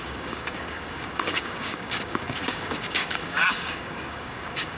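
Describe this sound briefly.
Tennis ball struck by rackets and bouncing on the court during a rally.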